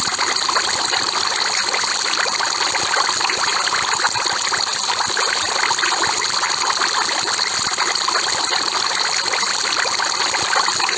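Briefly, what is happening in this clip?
Aquarium water bubbling and trickling steadily, as from an air-stone bubble column, with an even high hiss.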